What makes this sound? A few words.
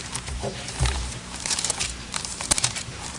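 paper pages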